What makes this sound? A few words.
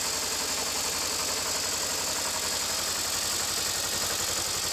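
diesel engine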